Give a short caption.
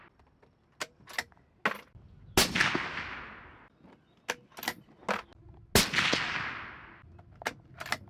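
Suppressed .308 Winchester bolt-action rifle shots.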